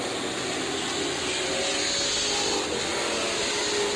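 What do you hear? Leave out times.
A field of Sportsman stock cars racing under green. Several engines run hard together, their pitch rising and falling as the cars go through the turns and straights.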